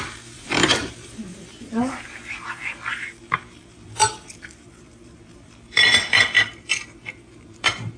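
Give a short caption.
Wooden spoon stirring and scraping a browning butter-and-flour roux in a nonstick pan, with scattered knocks and clinks of the spoon against the pan.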